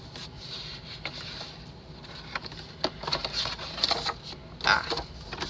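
Paper pages of a spiral-bound Erin Condren Life Planner being turned one after another, a run of short papery rustles and flaps that grows busier about two and a half seconds in.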